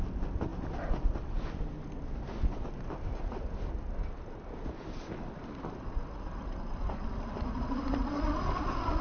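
A fat-tyre e-bike with dual hub motors being ridden through dry snow: wind buffeting the handlebar camera's microphone over the rumble of the tyres, with a faint motor whine that grows louder over the last couple of seconds.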